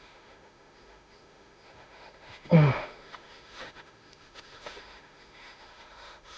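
Small latex balloon being blown up by mouth and knotted. About two and a half seconds in comes one loud, short squeal that falls steeply in pitch. After it come faint rubber squeaks and small clicks from handling the neck.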